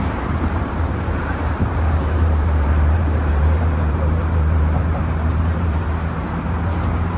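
Road traffic crossing the Sydney Harbour Bridge: a steady low rumble that swells in the middle, with a faint steady hum joining about halfway through.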